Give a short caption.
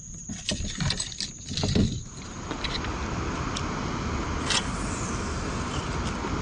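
Light clicks and knocks from handling fishing gear.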